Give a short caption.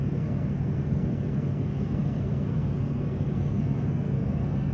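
New Flyer D40LF diesel city bus heard from inside the cabin, its engine running at a steady low idle.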